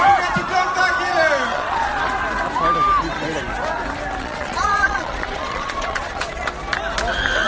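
Large crowd of runners and spectators cheering and shouting as a mass run sets off, many voices calling out over each other over a steady crowd din.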